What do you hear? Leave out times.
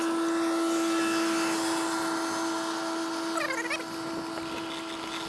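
Riding a small vehicle over paving stones: a steady motor whine over a dense rolling rattle.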